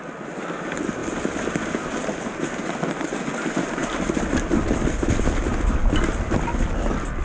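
Mountain bike tyres rolling fast over dry cut brush and twigs, with a constant crackle of snapping stems. From about halfway a low rumble of wind on the microphone builds as the bike gathers speed, and the whole sound grows louder.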